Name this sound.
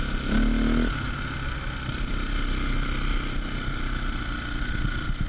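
motorcycle engine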